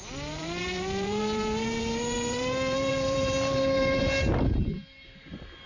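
Nano Skyhunter FPV wing's electric motor and propeller spooling up to a whine that rises in pitch, then holds steady while the wing is held for a hand launch. About four and a half seconds in comes a loud rush of air as it is thrown, and the motor sound then drops away suddenly as it flies off.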